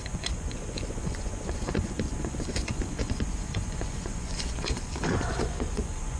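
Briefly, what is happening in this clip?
Scattered small clicks and clinks of hands working the throttle and gear cable ends on a Quicksilver remote control's metal mechanism.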